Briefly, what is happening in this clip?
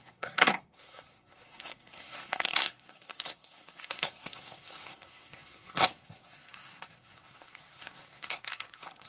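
A plastic courier mailer lined with bubble wrap being handled and cut open with scissors: irregular crinkling and rustling of plastic, broken by a few sharp snaps and snips.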